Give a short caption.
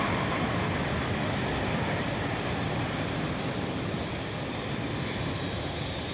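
Jet engines of a Boeing 747-400F freighter rumbling as it rolls out along the runway after landing.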